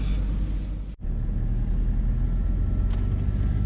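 Camper van engine and road noise heard inside the cab: a steady low rumble, broken off for an instant about a second in.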